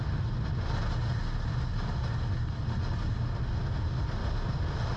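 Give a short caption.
Car driving at road speed: a steady rush of wind and road noise with a heavy low rumble.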